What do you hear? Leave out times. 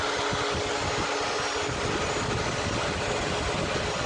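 Cooling fans of a dual-Xeon server board running at full speed, with the temperature sensor removed: a steady, loud rush of air with a steady hum of blade tones.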